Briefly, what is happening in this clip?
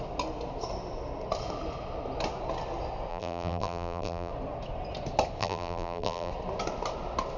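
Pickleball paddles striking the hard plastic ball: irregular sharp pops and clicks from the near court and many courts around it, echoing in a large hall over a steady murmur of voices.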